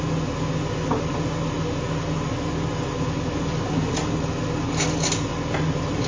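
Steady low hum of room noise in a kitchen, with a few faint, light clicks and knocks scattered through it, mostly after the middle.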